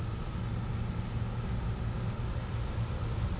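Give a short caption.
Claas Tucano combine harvester and a tractor running side by side with a steady low engine drone, slowly growing louder, as the combine unloads grain into the tractor's trailer on the move.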